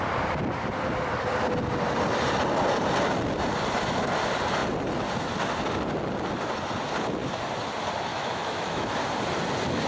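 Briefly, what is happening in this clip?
Electric suburban train (EMU) passing at speed, a steady rush of wheels running on the rails, with wind buffeting the microphone throughout.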